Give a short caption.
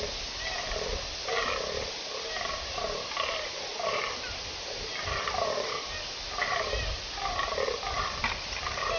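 Several rutting fallow bucks croaking over one another, a run of short repeated croaks, the way bucks call for dominance in the rut.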